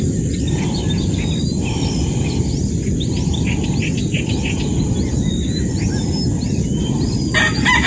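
Small birds chirping over a steady low rumble of outdoor noise; about seven seconds in, a rooster crows loudly for around two seconds.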